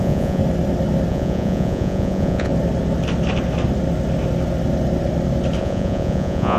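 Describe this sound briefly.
Walk-behind snowblower engines running steadily under load while throwing snow.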